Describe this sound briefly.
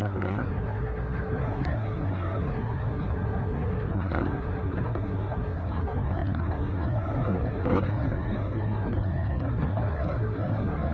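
Steady, loud low rumble of a motorcycle riding slowly in traffic: engine running with heavy wind buffeting on the camera microphone.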